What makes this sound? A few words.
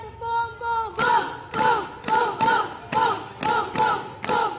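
chanting group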